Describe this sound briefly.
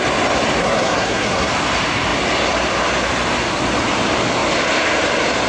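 Bombardier Dash 8-Q200 turboprop's engines and propellers running on the runway, a loud steady propeller noise that swells a couple of times.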